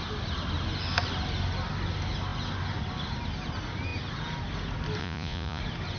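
Open-air background noise: a steady low hum with a few faint bird calls, and one sharp click nearly one and a half seconds in.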